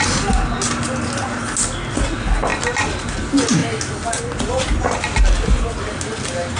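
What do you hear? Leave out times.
Baseball trading cards handled by hand: a run of light clicks and slaps as cards are flipped through and set down.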